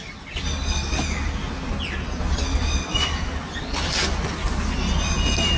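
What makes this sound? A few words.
bird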